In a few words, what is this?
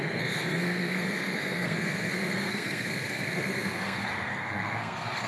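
butane torch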